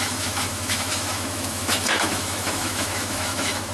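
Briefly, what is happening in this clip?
Wiener sausage, onion and egg sizzling in a nonstick frying pan as they are stir-fried, with chopsticks clicking and scraping against the pan and a few louder knocks.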